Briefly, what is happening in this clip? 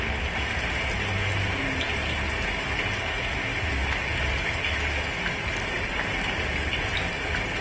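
Steady rain falling: an even hiss with scattered small drip ticks, and faint low rumbles coming and going underneath.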